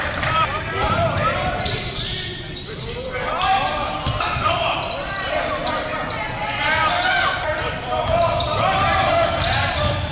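Basketball game sounds on a hardwood gym court: a ball bouncing as it is dribbled, with indistinct voices of players and spectators calling out.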